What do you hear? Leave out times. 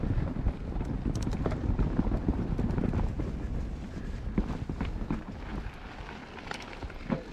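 Mountain bike descending a rough natural trail: tyres running over dirt and roots, with the bike rattling and clicking and wind rumbling on the microphone.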